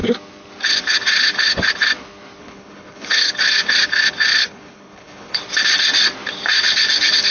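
Intake valve of a 139QMB moped cylinder head being lapped into its seat, spun rapidly back and forth on a suction-cup stick: a gritty scraping of valve face on seat in three runs of quick strokes with short pauses between them.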